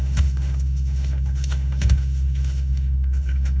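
A few faint light metallic ticks and clicks as a small hex key turns a socket head cap screw into a pistol's rear sight, over a steady low hum.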